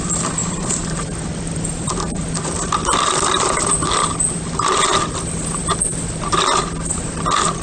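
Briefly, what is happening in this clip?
Time-lapsed, sped-up sound from a microphone at a black stork's stick nest.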